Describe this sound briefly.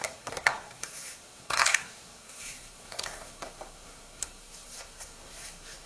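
Mega Bloks First Builders large hollow plastic blocks being handled and pressed together: irregular clicks and clacks of plastic on plastic, some single, some in quick clusters.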